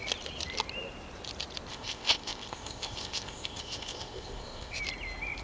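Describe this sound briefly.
White domestic goose nibbling and tearing at a lettuce leaf held in a hand, its bill making a faint, scattered run of crisp clicks and crunches.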